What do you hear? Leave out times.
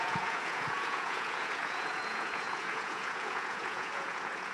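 Large congregation applauding steadily in a big hall.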